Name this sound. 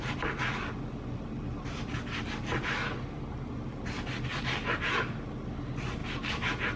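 knife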